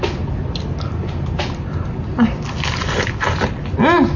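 Bite into a lettuce-wrapped burger: crisp lettuce crackling and crunching between the hands and teeth, with a short hummed "mm" near the end.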